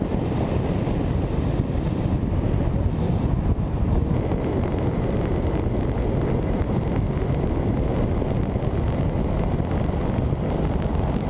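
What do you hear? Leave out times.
Mazda MX-5 at speed on a track: heavy wind rush on the microphone over road and engine noise.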